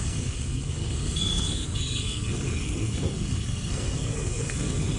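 BMW motorcycle riding slowly, a steady low rumble of its engine and wind on the helmet-mounted camera's microphone.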